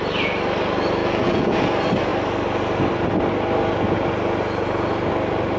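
Engine of a moving vehicle running steadily, with wind noise on the microphone and a few short knocks in the middle.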